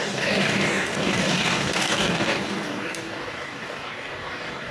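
The plastic wheels of a child's ride-on toy car rolling over a rough paved lane, a steady rolling noise that fades away after about three seconds.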